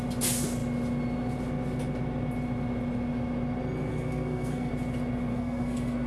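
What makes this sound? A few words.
bus engine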